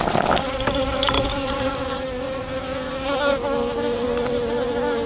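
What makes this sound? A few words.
bee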